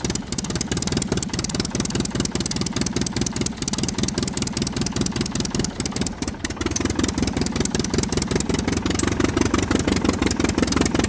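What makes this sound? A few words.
toy car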